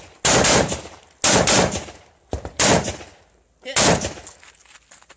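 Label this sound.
rifle gunshots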